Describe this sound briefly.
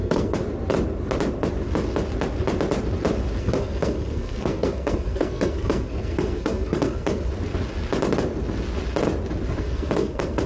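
Fireworks bursting low over the sea: rapid, irregular volleys of sharp bangs and crackles, bunched into dense clusters.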